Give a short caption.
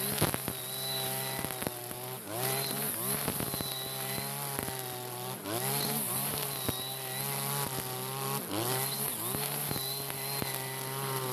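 Backpack brush cutter engine running at high revs while its string-trimmer head cuts tall grass. The pitch repeatedly dips and climbs back as the line bites into the grass and the throttle is worked. The machine has just been serviced and runs strongly under load.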